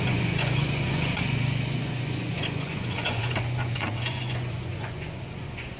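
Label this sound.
dipstick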